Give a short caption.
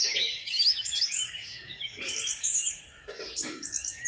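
Alexandrine parakeet chattering and chirping close by: rapid, high-pitched strings of notes in long bouts with short pauses between them.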